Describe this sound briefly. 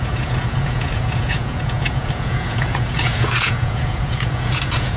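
Sticker sheet being handled and stickers peeled and pressed onto planner pages: scattered soft paper rustles and small sharp clicks over a steady low background hum.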